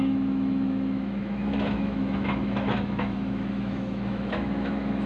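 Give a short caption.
Komatsu PC120 hydraulic excavator's diesel engine running steadily under working load, heard from inside the cab, its note rising and falling as the hydraulics take load. Scattered clanks and knocks come through as the bucket digs and scrapes the soil.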